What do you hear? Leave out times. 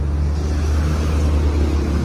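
KTM 890 Duke R's parallel-twin engine running at idle.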